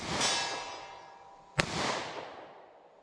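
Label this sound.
revolver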